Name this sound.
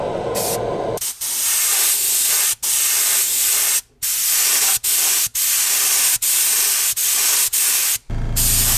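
paint sprayer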